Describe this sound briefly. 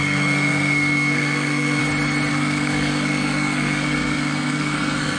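A small DC motor drives a steel flywheel and a coupled DC motor working as an unloaded generator, running steadily as the flywheel gains speed. There is a low hum and a high whine, and both creep slowly up in pitch.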